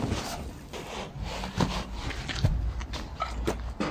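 Empty steel wheelbarrow being pushed and turned: the tray and handles rattle, with a run of irregular knocks and clatters and a short squeak or two.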